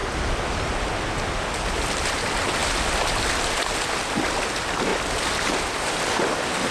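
Ocean surf washing up the beach, with footsteps splashing through the shallow wash about once or twice a second from about two seconds in.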